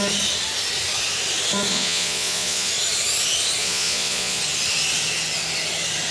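Several 1/8-scale electric RC motorcycles racing, their motors whining high, each whine rising and falling in pitch with the throttle, over a steady hiss.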